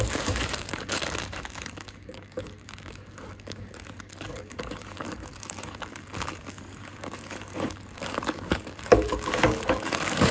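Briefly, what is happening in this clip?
A grey plastic courier mailer and the clear plastic sleeve inside it crinkling and tearing as they are opened by hand.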